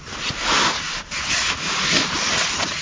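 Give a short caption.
Camping gear being handled.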